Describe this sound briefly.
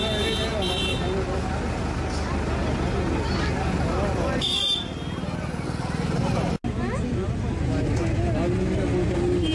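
Bus engine idling with a steady low rumble.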